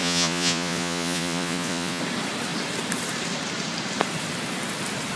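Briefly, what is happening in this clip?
Steady outdoor background hiss with a few faint, brief clicks.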